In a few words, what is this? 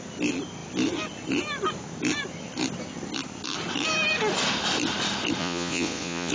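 animal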